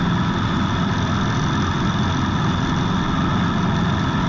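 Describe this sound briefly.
Savage Outback light aircraft's engine and propeller running steadily at takeoff power as the plane lifts off and climbs out.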